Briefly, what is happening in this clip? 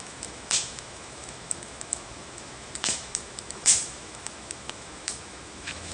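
A tobacco pipe being filled and handled by hand.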